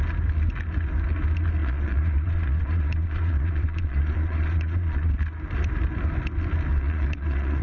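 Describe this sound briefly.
Steady, loud low rumble of wind buffeting and road vibration on a seat-post-mounted action camera's microphone as the bicycle rolls along.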